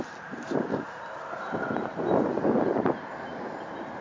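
Footsteps through wet grass, a series of irregular rustles and swishes, with the small foam model plane being handled as it is picked up.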